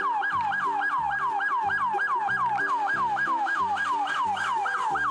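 Police siren on a fast yelp: quick sweeps, each falling in pitch, about four a second, over a faint background tune.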